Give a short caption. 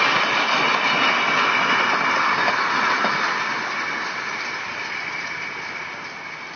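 A train passing close by: wagon wheels clattering over the rails with a thin steady squeal.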